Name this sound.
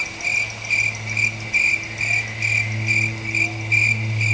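cricket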